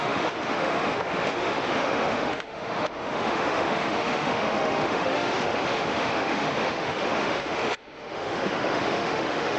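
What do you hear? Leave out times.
Steady loud rushing of wind on the microphone and water around a kayak on open water, broken by a few brief dropouts.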